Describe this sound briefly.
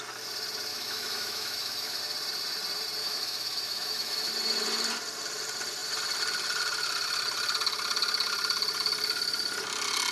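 Drill press running.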